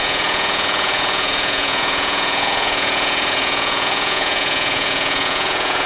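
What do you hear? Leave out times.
Baileigh MH-19 power hammer running with a planishing die in its sprung leaf-spring mode, rapidly and steadily hammering a sheet-steel panel as it is shaped.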